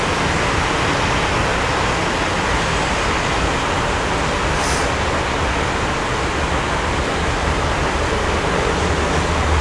Soundscapes > Urban
AMBTraf-Zh6 Skyline, afternoon, highway, avenue, cars pass by, city rumble FILI URPRU
Ambiência. Skyline, tarde, avenida, carros passando, ruído da cidade, motos, urbano. Gravado no Aleixo, Manaus, Amazonas, Amazônia, Brasil. Gravação parte da Sonoteca Uirapuru. Em stereo, gravado com Zoom H6. // Sonoteca Uirapuru Ao utilizar o arquivo, fazer referência à Sonoteca Uirapuru Autora: Beatriz Filizola Ano: 2025 Apoio: UFF, CNPq. -- Ambience. Skyline, afternoon, highway, avenue, cars pass by, motorcycles, city rumble. Recorded at Aleixo, Manaus, Amazonas, Amazônia, Brazil. This recording is part of Sonoteca Uirapuru. Stereo, recorded with the Zoom H6. // Sonoteca Uirapuru When using this file, make sure to reference Sonoteca Uirapuru Author: Beatriz Filizola Year: 2025 This project is supported by UFF and CNPq.
vehicles, honk, car, bus, birds, field-recording, brazil, ambience, rumble, city, soundscape, general-noise, traffic